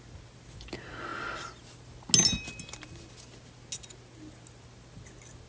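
Small metal clicks and ticks of a pin punch and sear pin being worked into a Taurus PT111 G2 pistol's sear assembly, with a brief scrape about a second in and one sharper, ringing metal clink just under two and a half seconds in.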